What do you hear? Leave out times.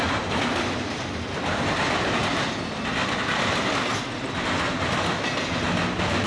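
Norfolk Southern double-stack intermodal train's container well cars rolling past close by: steady noise of steel wheels on rail, with repeated clickety-clack clicks as the wheels cross rail joints.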